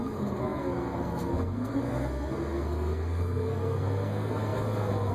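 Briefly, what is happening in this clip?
Off-road haul truck's engine running under way, heard from inside the cab.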